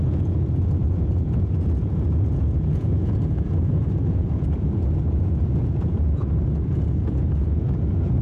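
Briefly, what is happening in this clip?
Cabin noise of a Boeing 747-8 rolling out on the runway just after touchdown, ground spoilers raised and flaps down: a loud, steady, low rumble of the airframe, engines and wheels.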